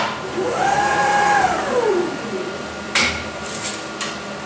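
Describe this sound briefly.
Schneider Senator E-Line paper guillotine cutter working: a steady motor hum with a series of sharp mechanical clunks from the clamp and knife strokes.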